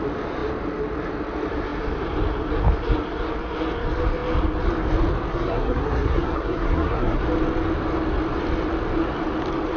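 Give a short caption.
Bicycle in motion.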